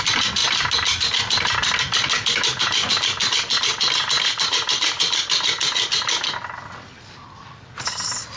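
Hydraulic press pump chattering in a fast, even rhythm of about eight pulses a second as the ram drives the press-brake punch down into the V-die, bending a steel strip. It stops abruptly about six and a half seconds in, and a short burst of hiss follows near the end.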